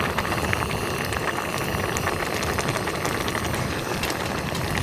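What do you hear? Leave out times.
Heavy rain falling steadily, an even rush dotted with many sharp drop ticks.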